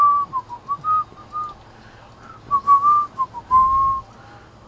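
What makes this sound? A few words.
whistling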